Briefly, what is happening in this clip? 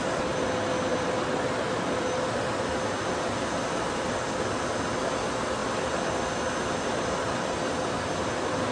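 Kärcher SE 5.100 spray-extraction vacuum cleaner running.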